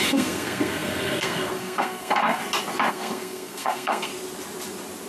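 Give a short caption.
A spoon knocking and clinking against a dish in a string of irregular taps, about a dozen in all.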